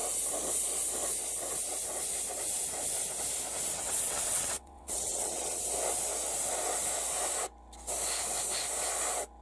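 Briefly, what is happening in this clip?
Airbrush spraying acrylic paint in light mist coats: a steady hiss of air that starts and stops as the trigger is worked.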